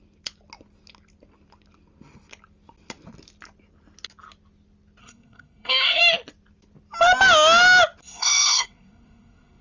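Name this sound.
toy whistle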